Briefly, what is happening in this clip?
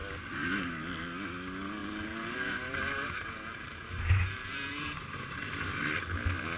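Dirt bike engines revving, their pitch rising and falling again and again as race bikes pass.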